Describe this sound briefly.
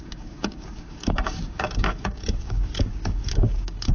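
Hand ratchet and socket clicking in runs with metal clinks as the bolts of a gearbox's concentric slave cylinder are worked, over a low rumble through much of it.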